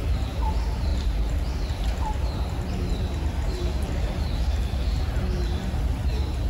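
Short, high, falling chirps repeating every half second or so, over a steady low background rumble.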